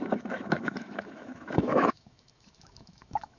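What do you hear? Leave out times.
Underwater sound picked up through a camera's waterproof housing: a faint, steady crackle of scattered clicks over a low hum.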